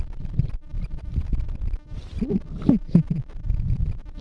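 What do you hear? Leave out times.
Underwater noise from a camera held just below the surface.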